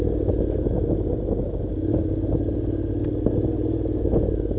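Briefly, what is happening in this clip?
Honda NC700's parallel-twin engine running at low revs as the motorcycle rides over a rocky logging track, with stones and the bike clattering.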